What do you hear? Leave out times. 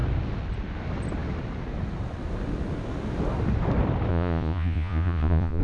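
Wind rushing over the microphone of a pole-held camera in flight on a tandem paraglider: heavy, low buffeting that swells and eases in gusts.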